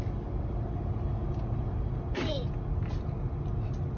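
Steady low road and engine rumble heard inside a car cabin while driving, with one short vocal sound about halfway through.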